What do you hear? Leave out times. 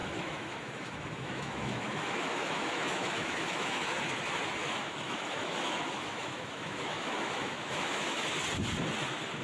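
Steady rushing noise that swells louder a few times.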